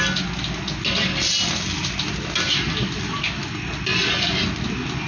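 Metal ladle stirring a wok of bubbling broth: several irregular scrapes against the pan over a steady hiss from the hot liquid.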